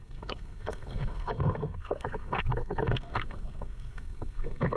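Water splashing and sloshing around a camera held partly underwater, in a run of irregular surges with sharp knocks and gurgles as it is moved through the water.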